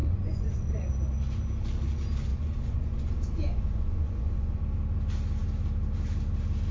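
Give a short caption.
Cabin sound of an Alexander Dennis Enviro400 double-decker diesel bus under way.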